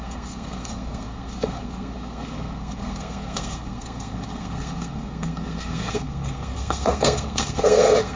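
Cardboard phone box handled by hand: a few faint taps, then two sharp knocks near the end and a short scrape as the inner box slides out of its cardboard sleeve.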